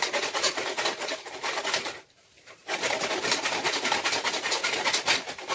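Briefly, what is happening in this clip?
Tenon saw cutting through a thick fallen branch, a steady back-and-forth rasping that stops briefly a few times.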